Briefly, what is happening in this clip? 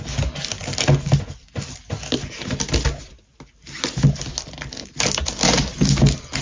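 Tape-wrapped cardboard parcel being torn open by hand: irregular ripping and crinkling of packing tape and cardboard, in bursts with short pauses between.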